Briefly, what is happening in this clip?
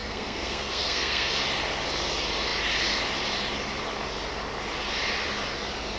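Leonardo AW189 helicopter running on the ground during engine startup, its twin turboshaft engines and turning main rotor making a steady low hum.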